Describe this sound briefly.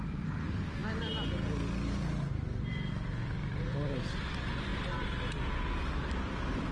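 A KTM Duke 390's single-cylinder engine idling steadily at close range.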